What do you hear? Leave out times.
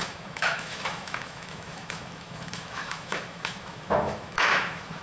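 Wood logs burning in an open fireplace, crackling with irregular sharp pops.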